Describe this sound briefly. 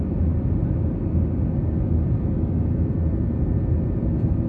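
Airbus A320 cabin during takeoff and initial climb: its twin IAE V2500 turbofan engines at climb thrust, heard through the cabin wall as a loud, steady noise with several steady humming tones over it.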